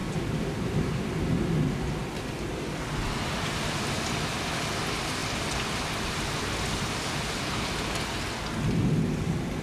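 Heavy thunderstorm rain hissing steadily, with low rumbles of thunder near the start and again near the end. The rain hiss swells in the middle.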